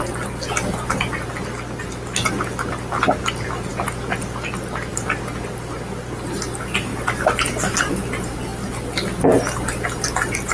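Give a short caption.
Cat eating wet food from a bowl: faint, irregular wet smacking and licking clicks.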